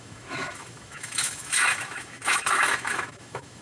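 Trading cards sliding against one another as a stack is flipped through by hand: several short scraping swishes.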